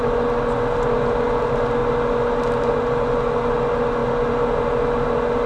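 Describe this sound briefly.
Steady hum of running workbench equipment, with a constant mid-pitched tone.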